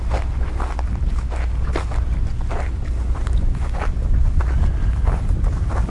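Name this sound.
footsteps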